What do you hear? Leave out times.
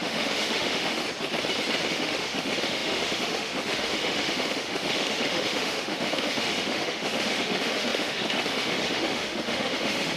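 A container freight train's wagons rolling past on the rails: a loud, steady rumble and rattle with regular wheel clicks.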